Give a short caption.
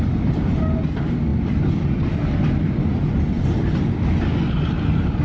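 Long train of quarry hopper wagons rolling past close by: a steady, heavy rumble from the wheels on the rails, with scattered sharp clicks.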